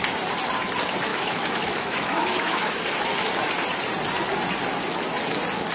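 Audience applauding steadily, a dense patter of many hands clapping, with some crowd chatter underneath.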